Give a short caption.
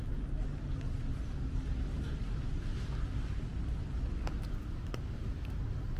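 City street traffic: motor vehicles running close by, heard as a steady low rumble with a low engine hum.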